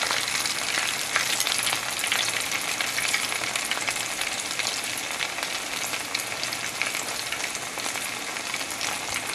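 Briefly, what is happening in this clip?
Starch-battered pork loin pieces deep-frying in hot oil.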